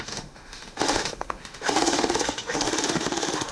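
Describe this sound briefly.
M249 V3 gel blaster firing on full auto: several bursts of a fast, rattling electric gearbox.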